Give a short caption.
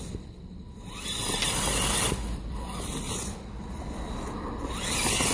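Scale RC crawler's electric motor and gears whirring in about four short throttle bursts, each rising briefly as it spools up, while the tyres scrape and crunch through snow on a climb.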